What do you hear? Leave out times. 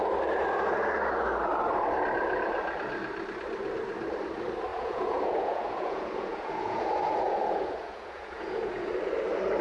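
Road traffic.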